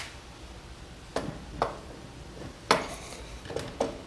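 Starter motor being fitted onto the tractor's housing: four metal knocks and clunks as it is set in place, the loudest about three seconds in.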